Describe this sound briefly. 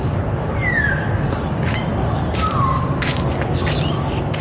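Birds calling outdoors: scattered short chirps.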